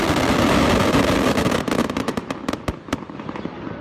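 Daytime coloured-smoke fireworks going off: a dense, loud barrage of overlapping bangs, thinning after about two seconds into a string of separate sharp cracks that die away.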